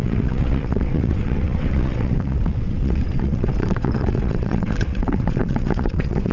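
Wind buffeting a GoPro Hero 5 Session's microphone on a moving mountain bike, a loud steady low rumble. Through it come many small clicks and rattles from the Polygon Siskiu D5 and its tyres on the gravelly dirt trail, thicker in the second half.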